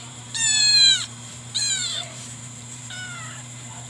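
White kitten meowing three times, high-pitched calls that each fall in pitch; the first is the loudest.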